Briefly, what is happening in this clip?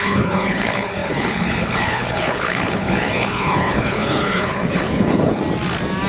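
Radio-controlled helicopter with a two-stroke petrol engine and a rotor of about 1.7 m, flying aerobatics: the engine's pitch rises and falls over and over as it manoeuvres, over a steady low hum.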